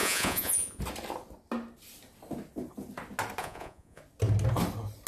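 Handling noise from a cardboard shipping box being moved: rustling and scraping with a few dull thunks. There is a loud burst at the start, scattered knocks and clicks, and another loud stretch about four and a half seconds in.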